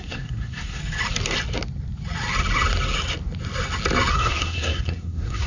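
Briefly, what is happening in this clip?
Close rustling and scraping of clothing and brush against a body-worn camera.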